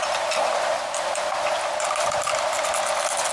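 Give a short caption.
Light, scattered clicks and small metal clinks, a few in quick clusters, from handling an aluminium intake pipe with a blow-off valve and clamp fitted.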